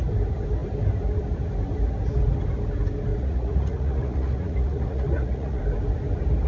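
Steady low rumble of a moving passenger train heard from inside the car, with a faint steady hum over it.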